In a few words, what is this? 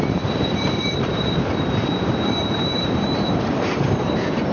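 train wheels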